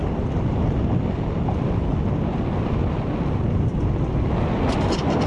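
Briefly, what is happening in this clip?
Wind buffeting a GoPro's microphone hoisted to the top of a sailboat's mast: a loud, steady, low rushing rumble.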